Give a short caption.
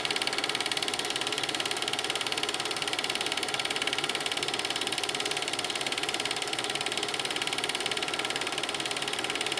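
Film projector running steadily: an even mechanical whirr and fast rattle of the film-advance mechanism, unchanging throughout.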